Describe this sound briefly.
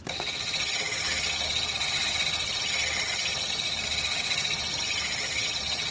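Steel tomahawk head being hand-sanded with an abrasive pad, a rhythmic back-and-forth rasping scrub.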